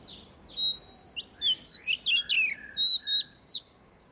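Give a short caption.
Oriental magpie-robin singing.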